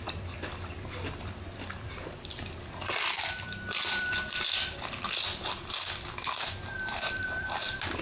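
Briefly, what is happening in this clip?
Close-up chewing of crispy fried chicken skin, a steady run of small crunches.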